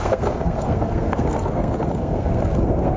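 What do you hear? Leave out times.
Mountain bike riding fast down a dirt singletrack, picked up by a handlebar-mounted camera: a steady, loud rumble of wind and trail vibration with scattered rattling knocks from the bike over bumps.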